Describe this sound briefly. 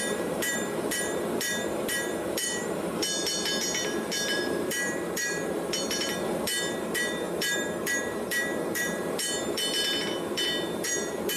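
Blacksmith's hammer forging a red-hot bar into a leaf on an anvil: a long run of quick, evenly paced strikes, each with a short bright ring from the anvil. Under the strikes runs a steady rushing noise.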